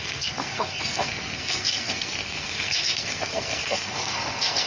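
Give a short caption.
Backyard chickens clucking softly in short, scattered calls, with occasional high chirps in the background.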